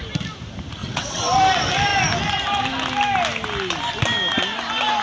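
Shouted calls from players and onlookers on a football pitch: short, scattered voices over outdoor noise, with a few sharp knocks.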